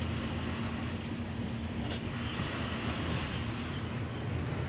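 Truck cab noise while driving: a steady engine and road rumble with a constant low hum.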